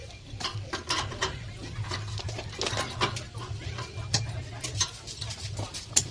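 Hand screwdriver working screws into a steel slide-bolt latch on a door post: a run of irregular small clicks and scrapes of metal on metal, over a low steady hum.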